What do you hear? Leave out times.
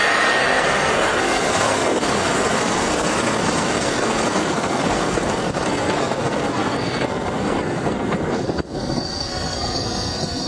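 A high power rocket's L1030 motor lighting and burning, loud from the first instant, as picked up on board the rocket. The noise eases into a long rush of air over the airframe as it coasts, because the air-start motors never light.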